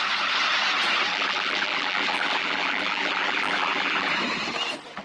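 Power ice auger with a green spiral bit drilling through lake ice: a steady grinding of the motor and blades cutting ice, stopping about five seconds in.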